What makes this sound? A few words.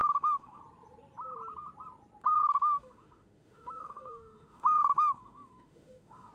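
zebra dove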